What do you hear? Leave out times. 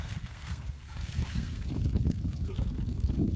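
Shallow muddy water sloshing and splashing as bare feet wade through it, with a plastic basket scoop dipped in and lifted out and water draining from it.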